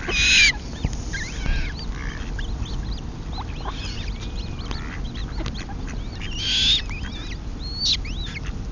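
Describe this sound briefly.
Eurasian coots and mallards calling while they feed.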